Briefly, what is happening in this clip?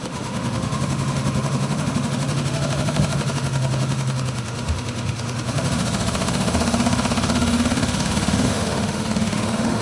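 Small 2.5-horsepower outboard motor running at low speed.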